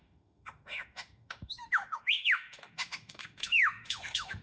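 Superb lyrebird singing: a quick, varied run of sharp clicks and loud whistled notes that sweep downward in pitch, starting about half a second in.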